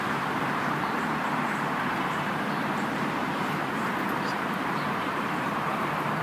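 Steady outdoor background noise, an even hiss without distinct events.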